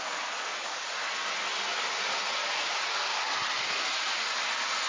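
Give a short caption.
OO gauge model train running on the layout track, most likely the Hornby Intercity 125 power car newly converted to a CD motor: a continuous whirring and rattling from the small motor, gears and wheels on the rails.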